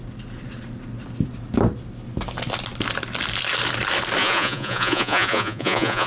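Foil wrapper of a baseball trading-card pack crinkling and tearing as it is opened, starting about two seconds in. Just before, a single sharp knock.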